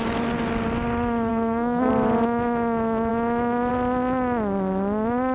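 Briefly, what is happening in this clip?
Quadcopter's brushless motors and 8x4.5 propellers humming a steady high drone, heard from the onboard camera.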